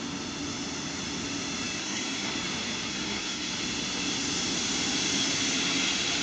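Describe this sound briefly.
Double-deck regional passenger train rolling past, growing steadily louder as the locomotive pushing it from the rear draws near.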